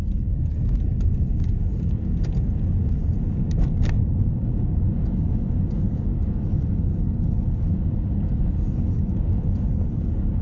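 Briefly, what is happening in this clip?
Steady low rumble of a moving car's road and engine noise heard from inside the cabin.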